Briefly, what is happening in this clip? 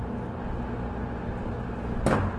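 Steady mechanical hum of room machinery with faint handling noises.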